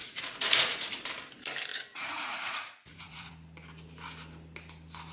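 A knife slicing through an orange on a wooden cutting board, a series of crisp cuts with a brief louder hiss about two seconds in. Then a wooden spoon scrapes powdered dried orange out of a metal tin into a glass bowl, over a steady low hum. The sound cuts off suddenly about a second before the end.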